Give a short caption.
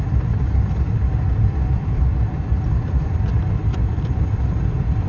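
A steady low machine rumble.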